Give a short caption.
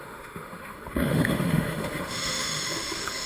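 Scuba diver breathing through a regulator underwater in a slow, even cycle.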